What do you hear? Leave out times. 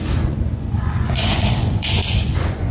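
Dry brown sand scooped by hand and poured into and around a plastic cup.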